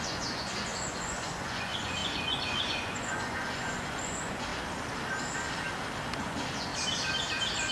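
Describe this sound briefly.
Riverbank ambience: a steady, even rush of background noise.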